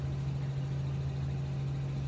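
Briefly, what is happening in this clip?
Robinson R44 helicopter in flight, heard from inside the cabin: a loud, steady drone of its piston engine and rotors with one strong constant low hum.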